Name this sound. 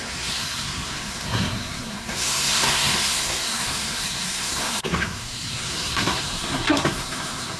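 barbecue grill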